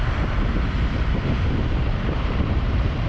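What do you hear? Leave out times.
A vehicle driving along a road, heard as a steady low rumble with wind rushing over the microphone.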